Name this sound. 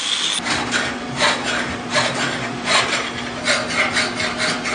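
angle grinder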